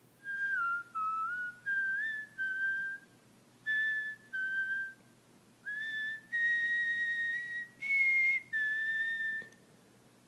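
A person whistling a tune: a string of short clear notes that step up and down, then a few longer held notes, the highest near the end.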